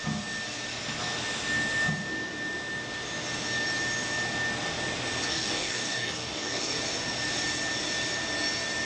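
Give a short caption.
Five-axis CNC router's spindle running with a steady high whine while its cutter carves a head-shaped block, a hiss of cutting under it. A few short knocks come through as the head moves around the piece.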